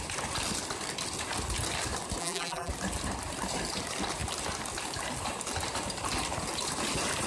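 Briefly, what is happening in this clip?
Heavy rain drumming on a window eave and straight onto the body of the recording phone: a loud, dense, unbroken patter of countless drop impacts.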